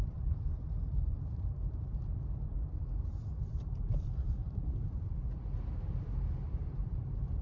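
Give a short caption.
Steady low road and engine rumble heard inside a car's cabin while driving on wet pavement, with a few faint ticks.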